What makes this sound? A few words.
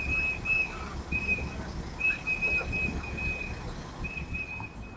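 whistle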